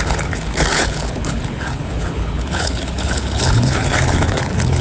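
Irregular crinkly rustling and crunching as a person kneeling in snow moves about, with jacket fabric and snow being disturbed. A faint low hum comes in about three and a half seconds in.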